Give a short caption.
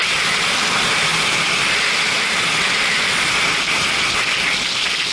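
Steady rush of wind over the microphone on a moving motorcycle, with the Kawasaki Ninja 300's parallel-twin engine running underneath.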